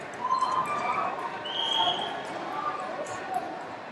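Indistinct voices of coaches and spectators calling out across a large hall, with scattered short knocks and thuds.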